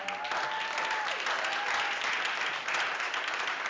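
Audience applauding loudly, a dense, steady clatter of many hands clapping.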